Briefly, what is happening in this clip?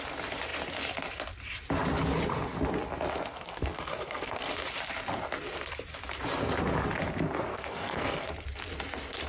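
Gym chalk mixed with cornstarch being crushed, giving crunchy, crackling squeezes in irregular bursts with sharp little snaps.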